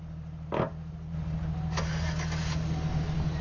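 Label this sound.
engine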